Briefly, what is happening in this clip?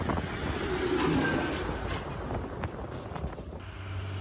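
John Deere tractor's diesel engine running as the tractor pulls a loaded straw-bale trailer past.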